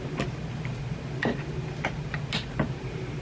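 Several sharp, separate clicks and taps, the two loudest about a second and a half and two seconds in: the plastic lid latch and lids of a stainless steel triple slow cooker being handled and locked down.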